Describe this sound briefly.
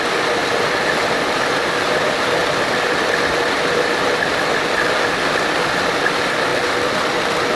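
Metal lathe running steadily while a boring tool cuts the inside of a large steel drill-pipe section, with a constant machine hum and whine over the hiss of the cut as steel chips curl off.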